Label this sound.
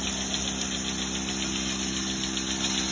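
sawmill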